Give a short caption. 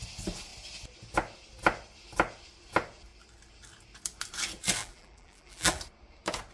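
Kitchen knife chopping on a cutting board while preparing square gimbap.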